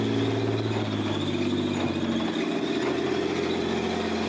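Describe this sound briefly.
Tracked Challenger 2-based Trojan armoured engineer vehicles driving past, their engines running and tracks clattering over the road.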